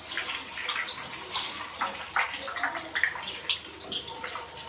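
Gram-flour batter frying in hot oil in a kadhai: a steady sizzle with many small crackles and pops.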